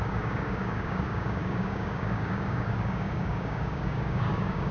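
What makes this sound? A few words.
warning siren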